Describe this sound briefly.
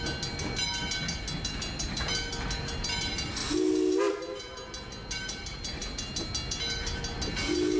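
Steam locomotive's chime whistle blowing four blasts, the third very short and the last the longest, while passenger coaches roll past with a clickety-clack over the rails.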